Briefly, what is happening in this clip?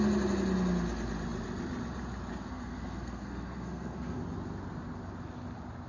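A motor vehicle engine running.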